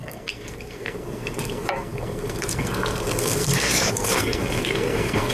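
Close-up eating sounds: wet chewing and lip smacking of saucy food, with scattered sharp clicks, growing louder about halfway through.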